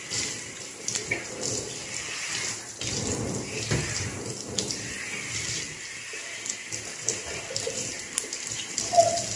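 Running water splashing through wet hair as conditioner is rinsed out: a steady rush broken by irregular splashes.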